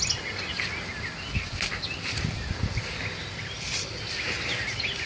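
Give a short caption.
Backyard ambience: small birds chirping on and off.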